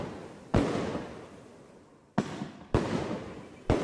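Lesli 'Olga' 24-shot firework battery firing: four sharp bangs at uneven intervals, each trailing away over about a second.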